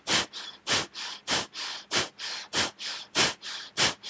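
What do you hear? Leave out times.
Bhastrika (bellows breath).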